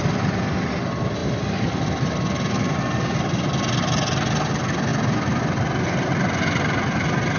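Diesel-electric CC206 locomotive engine running steadily under load as it pulls a train of empty flatcars away from a stop, getting a little louder as it comes closer.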